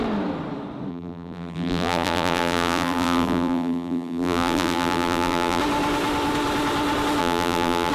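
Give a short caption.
Lamborghini Gallardo's V10 engine accelerating, its pitch climbing through the revs.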